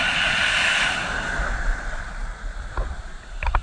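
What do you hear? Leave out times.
Ocean surf foaming and washing up the shore, swelling and easing, with wind on the microphone.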